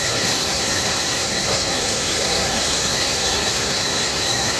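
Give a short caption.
Woodworking machinery running steadily, with a constant high whine over an even noise.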